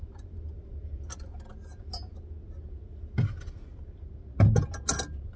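Light clicks and taps of small objects being handled, then two sharp knocks a little under four and a half seconds in as a small red lantern is set down.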